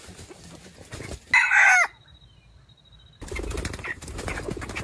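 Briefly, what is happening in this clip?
Red junglefowl rooster giving short clucking calls scattered through.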